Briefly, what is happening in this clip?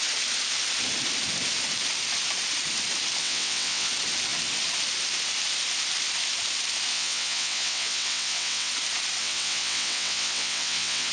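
Heavy hail falling steadily, a dense hiss of hailstones striking the ground, steps and pavement.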